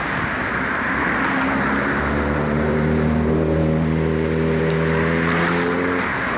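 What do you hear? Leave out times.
Steady traffic noise.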